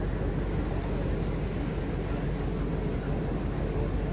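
Fishing boat under way: its engine running with a steady low rumble, with wind and sea noise over it, while the gill net pays out over the side.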